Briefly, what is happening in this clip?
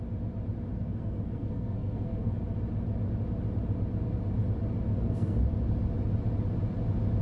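Mercedes-Benz Citaro C2 Ü Hybrid bus running steadily.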